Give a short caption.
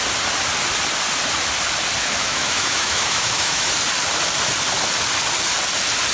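Spring water pouring over a stone ledge and splashing into a rocky pool.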